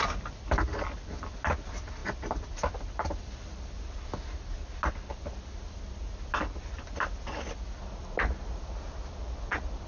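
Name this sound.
firewood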